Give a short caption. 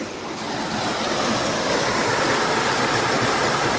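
River water rushing over rocks in a narrow rocky channel.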